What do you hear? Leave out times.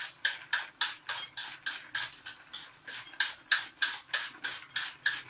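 A head of white cabbage being shredded by hand into a bowl.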